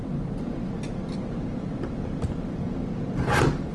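Plastic wrap being pulled off a hockey card box: a few faint crinkles, then one louder, short crackling rip about three and a half seconds in.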